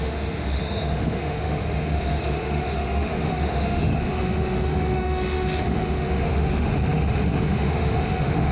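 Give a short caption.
Freight train passing: two BNSF SD60M diesel-electric locomotives running with a deep engine rumble and a steady high whine that grows louder as they draw near.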